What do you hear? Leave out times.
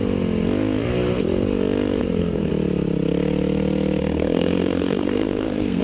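Dirt bike engine running under load, its revs climbing and dropping back over and over as the rider works the throttle along the trail.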